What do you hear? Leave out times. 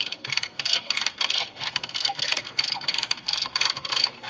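Scattered clicks and knocks over a low steady hum.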